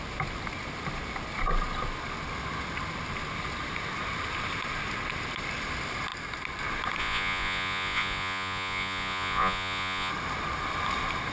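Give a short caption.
Sparrows tapping and scratching on the boards of a wooden bird feeder as they land, hop and feed: irregular sharp clicks and hollow knocks.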